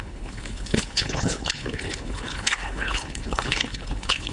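Biting and chewing shrimp, with many irregular wet clicks and crackles from mouth and shell.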